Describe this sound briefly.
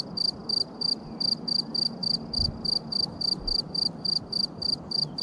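A cricket chirping steadily.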